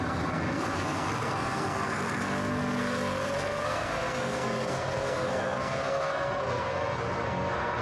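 Two vintage drag cars launching side by side and accelerating hard down the drag strip, engines at full throttle. The engine pitch climbs, drops briefly about two-thirds of the way through, then climbs again.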